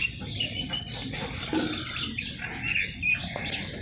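Small birds chirping, with a run of short, high, repeated whistled notes and quick rising chirps.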